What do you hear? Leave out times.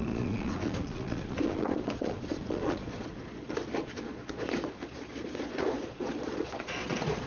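Paper and packaging crinkling and rustling, with scattered sharp clicks, as a new pair of Adidas Dame 6 basketball shoes is handled, laced and pulled on.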